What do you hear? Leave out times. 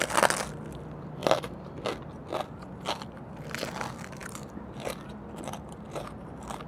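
Crisp crackling skin of a deep-fried pork knuckle (crispy pata) crunching as it is bitten and chewed.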